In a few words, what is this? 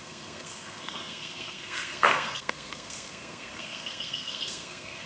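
ambience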